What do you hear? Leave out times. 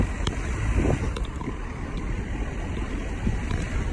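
Wind rumbling on the microphone of a bicycle riding along a city road, mixed with road and traffic noise.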